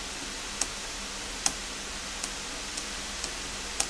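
A few sparse, faint computer keyboard keystrokes, about six clicks spread over four seconds, over a low steady electrical hum.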